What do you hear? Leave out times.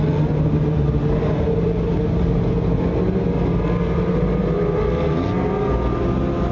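Mini sprint car engines running together as the cars lap a dirt oval: a steady engine drone with only slight rises and falls in pitch.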